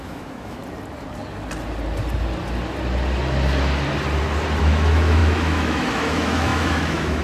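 A car driving past, its engine rumble and tyre noise building from about one and a half seconds in to a peak midway, then easing off.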